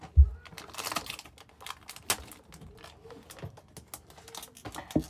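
Pokémon trading cards being handled and flicked through one by one, a quick irregular run of light clicks and taps, with a soft thump about half a second in.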